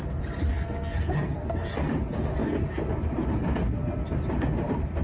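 Meitetsu 2300 series electric train running, heard from inside the leading car: a steady low rumble with irregular clacks as the wheels pass over rail joints and points.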